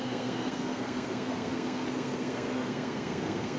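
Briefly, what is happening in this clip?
General Electric rooftop RV air conditioner running with a steady hum and blower noise.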